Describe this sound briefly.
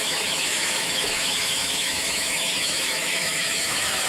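Bulleid West Country class steam locomotive 34007 Wadebridge moving off slowly, with a mechanical clatter from the moving engine and steam.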